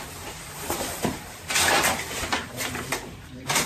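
Rustling and small knocks from handling a quilted nylon puffer jacket and a sheet of paper, with one louder rustle about two seconds in.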